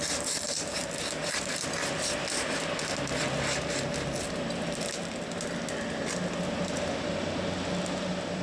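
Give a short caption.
Knife sawing through the crisp baked crust of a tandoor samsa.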